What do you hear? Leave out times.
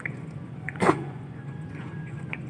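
A cat chewing pieces of fresh coconut meat, with soft scattered clicks and crunches.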